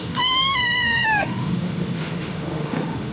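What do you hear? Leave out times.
Kitten meowing over and over.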